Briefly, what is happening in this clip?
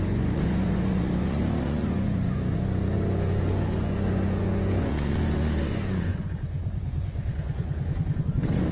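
Kawasaki KVF 750 Brute Force quad's V-twin engine revving up and down repeatedly while it drives through deep mud, dropping back to a lower note a few times before picking up again.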